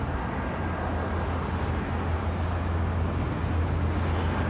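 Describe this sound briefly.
Boeing 737 jet on low approach, the rushing rumble of its engines growing steadily louder as it comes overhead.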